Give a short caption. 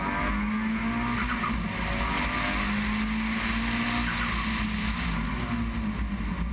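Race car engine running hard on a mountain hill climb.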